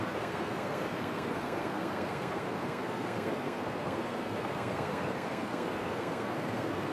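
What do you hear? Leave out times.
Small freestone stream rushing over a rocky riffle.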